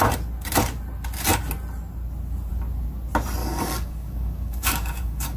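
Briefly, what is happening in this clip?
Chef's knife slicing bell pepper into strips on a wooden cutting board, each stroke a sharp knock of the blade on the board. A few cuts, a pause with a brief rustle.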